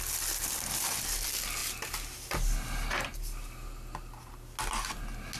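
Plastic shrink wrap crinkling and tearing as a sealed box of trading cards is unwrapped. It is followed by a low knock about two and a half seconds in and a few sharp clicks near the end as a box cutter is worked into the box's seal.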